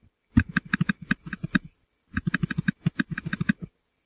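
Rapid computer mouse clicks, about eight a second, in two runs of a little over a second each with a short pause between. Each click dabs a low-opacity eraser along an edge in an image editor.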